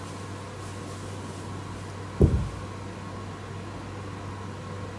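Steady low electrical hum with faint steady tones above it, and one short dull thump about two and a half seconds in.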